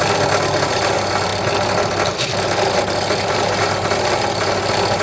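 Drill press running steadily, spinning a sanshin tuning peg (karakui) in its chuck while a hand-held metal tool scrapes the turning peg to cut its taper, with one brief click about two and a half seconds in.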